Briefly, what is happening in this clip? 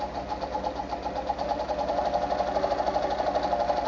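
Pfaff 230 sewing machine sewing a straight stitch at its longest stitch length, a fast, even mechanical clatter.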